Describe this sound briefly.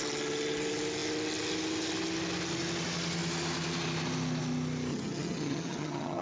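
Historic racing car engines at high revs as cars pass one after another, from a single-seater Formula 1 car to GT cars. The pitch climbs through the gears and drops on the downshifts, and the sound changes abruptly a few times as one car gives way to the next.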